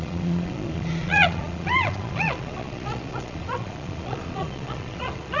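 Newborn puppies squeaking while nursing: many short, high squeaks, each rising and falling in pitch, loudest in a cluster about one and a half seconds in and again near the end.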